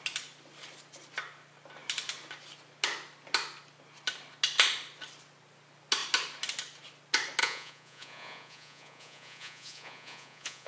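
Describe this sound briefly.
Torque wrench ratcheting on the outer main bearing cap bolts of a 350 Chevy small-block as they are brought to 65 ft-lb: irregular sharp metallic clicks and clinks, some in quick runs of three or four.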